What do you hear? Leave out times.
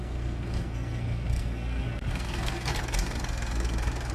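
Old Escort tractor's diesel engine running with a rapid knocking firing beat.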